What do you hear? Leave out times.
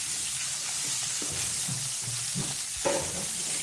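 Fish steaks frying in oil in a steel pan: a steady sizzle, with a spatula scraping and knocking against the pan at irregular intervals as the pieces are stirred and turned.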